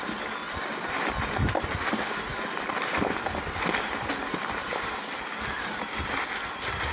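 Mountain bike descending a rocky trail: tyres crunching over loose stones and the bike rattling over rough ground, a dense run of small clicks and knocks over a steady rush of noise.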